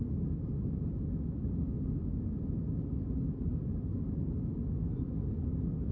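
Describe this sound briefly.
Steady rumble of the CFM56 turbofan engines and airflow heard inside the cabin of an Airbus A321-211, with a faint steady whine above it.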